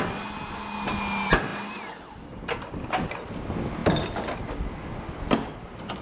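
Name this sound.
power tool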